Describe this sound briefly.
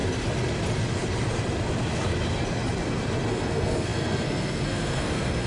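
Empty CSX coal cars rolling past close by, with a steady rumble of wheels on rail.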